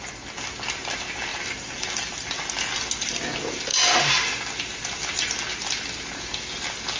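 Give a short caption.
Metal tongs clanking against a pan as spaghetti is lifted from the pot into a skillet of tomato sauce, a few sharp clatters.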